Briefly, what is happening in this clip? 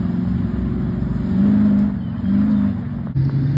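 Engine of an old Land Rover comp safari racer revving hard through mud.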